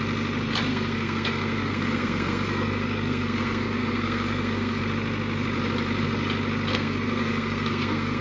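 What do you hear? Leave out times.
Ford backhoe loader's diesel engine running steadily at an even speed while the backhoe digs out brush and stumps.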